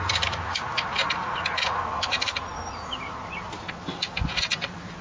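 Scattered light clicks and taps of metal and rubber as a drive belt is worked by hand onto the front pulleys of a Ford 302 V8, coming in irregular little clusters.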